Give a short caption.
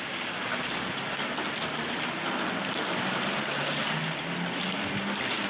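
Low-pressure water stream from a spray wand splashing steadily against painted wooden siding, shutters and window glass while rinsing off soft-wash cleaner: a steady rushing hiss.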